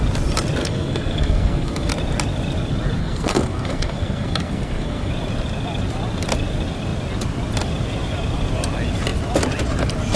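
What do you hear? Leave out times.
Scale RC rock crawler being handled and driven on rock: a faint steady high whine with a few sharp knocks, over a low rumble of wind on the microphone.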